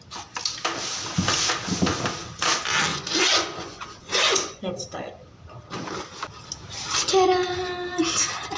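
Rustling and scraping of things being handled and pulled out of a fabric backpack, in short noisy bursts through the first half. Near the end a soft voice comes in with a few held tones.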